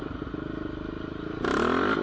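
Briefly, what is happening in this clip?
Yamaha Raptor 700R ATV's single-cylinder engine running as it rides a rough dirt trail, its pitch rising and falling with the throttle.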